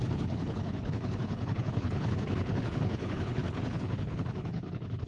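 Rotating brushes of an automatic car wash slapping against the car's windshield and body, heard from inside the car: a loud, rapid, continuous flapping.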